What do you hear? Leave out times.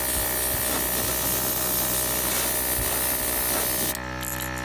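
Small airbrush compressor humming steadily while a gravity-feed airbrush sprays white paint at high pressure.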